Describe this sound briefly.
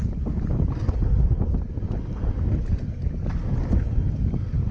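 Wind rushing over an action camera's microphone as a mountain bike rides fast down a dirt trail, with steady tyre rumble and frequent short knocks and rattles from the bike going over bumps.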